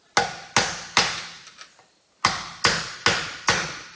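Hammer striking a tool on metal, seven sharp blows in two runs of three and four, each ringing briefly: flattening the bent-over lock tab of the spacer on a 1975 Suzuki GT500's crankshaft nut so the nut can be undone.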